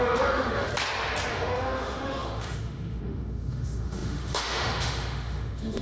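Baseball bat striking a ball in a batting cage: two sharp cracks, the first about a second in and the second about three and a half seconds later.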